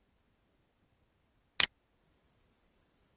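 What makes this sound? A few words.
click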